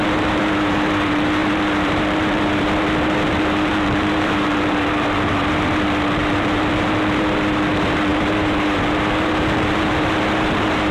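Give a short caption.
Hobbyking Pitts model plane's motor running at flying throttle, heard from a camera mounted on the plane: loud and steady.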